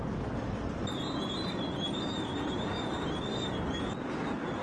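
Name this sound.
freight train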